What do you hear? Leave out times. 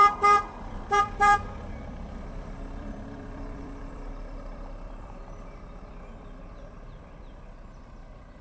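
A motorhome's horn tooting a rapid string of about a dozen short beeps in two groups as it passes, over the noise of the passing vehicle, which swells and fades.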